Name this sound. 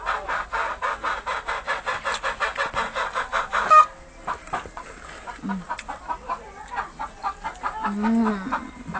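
chicken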